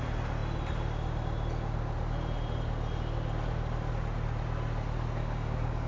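Kawasaki Z1000SX (Ninja 1000) inline-four engine idling with a steady low hum, mixed with the noise of surrounding city traffic.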